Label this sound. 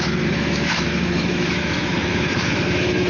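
motor scooter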